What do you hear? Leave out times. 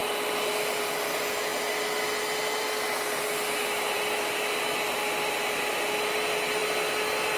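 Worm-drive circular saw fitted with a Prazi Beam Cutter chainsaw attachment, its chain cutting steadily through a timber beam: an even motor whine over the noise of the chain chewing through wood.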